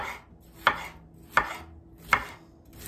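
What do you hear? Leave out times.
Chef's knife thinly slicing a red bell pepper on a cutting board.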